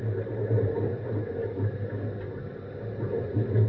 heating at work, sound of water flow within tubes
(Sony PCM D50, DIY contact mics)
Beselich, Germany, July 2017